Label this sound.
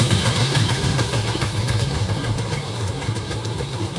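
snowmobile engine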